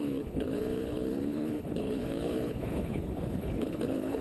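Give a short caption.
Honda CR500 two-stroke dirt bike engine heard from a helmet-mounted camera.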